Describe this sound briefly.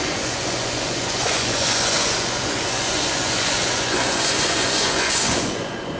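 A 1 kW fiber laser cutting machine cutting sheet steel: the cutting head's gas jet gives a steady hiss.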